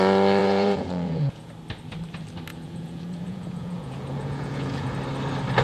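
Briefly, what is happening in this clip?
Rally cars at full throttle on a gravel stage passing close by, engines revving up and down through gear changes, with gravel spraying from the tyres.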